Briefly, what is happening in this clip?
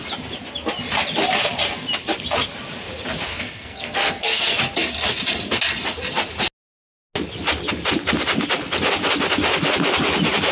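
Dry sand being poured from a plastic basin into an aluminium cooking pot, many grains pattering and rattling on the metal.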